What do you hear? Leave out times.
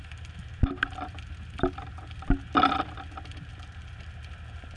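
Underwater sound picked up by a GoPro inside its waterproof housing hanging on a line.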